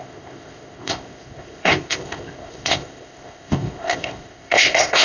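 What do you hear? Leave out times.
Metal spoon clicking and scraping against a bowl while serving food out onto a banana leaf. There are a few scattered single clicks.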